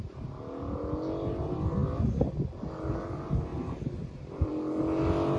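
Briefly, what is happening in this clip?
1970 Honda CL100's 99 cc single-cylinder four-stroke engine accelerating hard through the gears as the bike rides around and away. Its pitch climbs, breaks off at each shift and climbs again, several times over.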